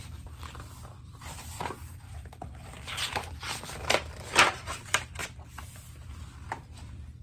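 Paper rustling softly as a picture book's page is turned, a cluster of brief crackles and flaps about halfway through.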